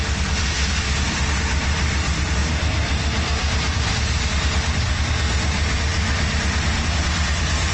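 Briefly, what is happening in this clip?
Tractor engine running steadily under load while driving a hydraulic boom-arm mower cutting along a ditch bank: an even, low rumble with no breaks.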